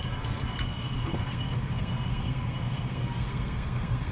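A few light metallic clicks in the first second as the glad hand of a semi-truck's service air line is handled and coupled, over a steady low rumble.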